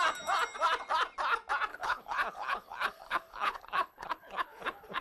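Three men laughing hard together, a long unbroken run of quick laughs at about five a second.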